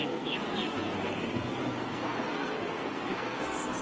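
Heavy three-axle tipper truck's diesel engine running steadily, with a constant rumbling noise throughout. A few high, falling chirps sound at the very start.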